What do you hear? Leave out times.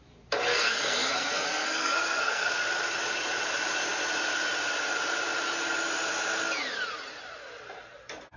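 DeWalt sliding compound miter saw switched on.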